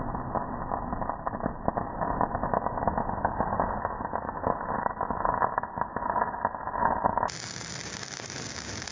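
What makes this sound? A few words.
chemical fire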